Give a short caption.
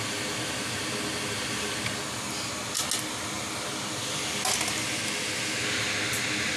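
Steady whir of a fan.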